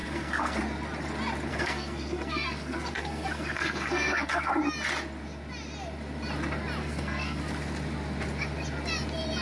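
Mini excavator's diesel engine running steadily while its bucket pries up and breaks slabs of concrete road surface, with scraping and knocks of concrete chunks about one and a half seconds in and a louder cluster around three and a half to four and a half seconds in. Children's voices chatter over the machine.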